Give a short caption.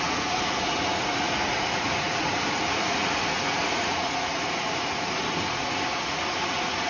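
Band sawmill running, its blade cutting through mahogany timber with a steady, dense noise.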